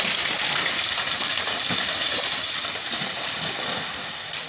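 Rushing, splashing water as a pair of racing buffalo run through the flooded mud track, with scattered sharper splashes, fading near the end.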